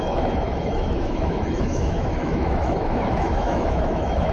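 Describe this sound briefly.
Running noise of a Thunderbird limited express electric train at speed, heard inside the passenger car: a loud, steady rumble of wheels on rail.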